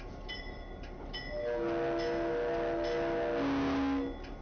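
Florida East Coast diesel locomotive's air horn sounds one long chord-like blast, starting about two seconds in and lasting about two and a half seconds, over the steady rumble of the locomotive running.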